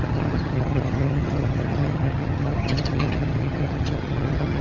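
Steady low outdoor background rumble, with a few short bird chirps about three seconds in.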